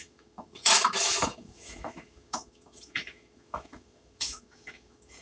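Dishes and food being handled on a kitchen counter while chicken is dredged in seasoned flour: a sharp knock about half a second in followed by a brief rustle, then scattered light clicks and taps of a bowl and plate being moved.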